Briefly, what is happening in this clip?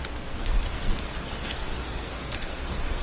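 Computer keyboard keys clicking irregularly as someone types and taps keys, faint and scattered.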